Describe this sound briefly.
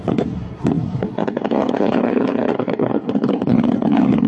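Starmine fireworks barrage.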